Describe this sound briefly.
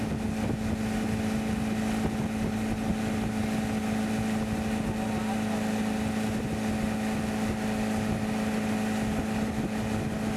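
Motorboat engine running steadily at towing speed, a constant drone, with the rush of water from the boat's wake.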